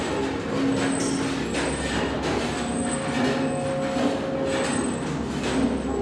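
Milking machine running: a steady vacuum-pump hum with held tones, and a hissing pulse about once a second from its pulsation.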